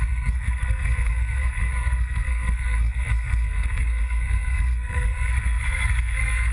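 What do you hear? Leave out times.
Honda VFR750's V4 engine running under way, under heavy wind rumble on the microphone.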